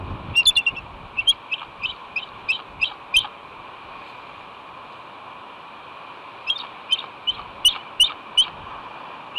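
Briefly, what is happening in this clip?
Bald eagle calling over and over: bursts of quick, high chirping notes.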